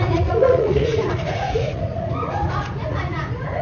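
Children's voices in the background, talking and playing.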